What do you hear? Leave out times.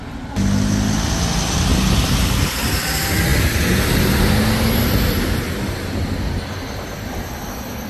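City street traffic: buses and cars driving past.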